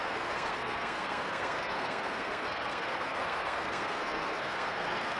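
Steady, even hiss with no distinct sounds in it.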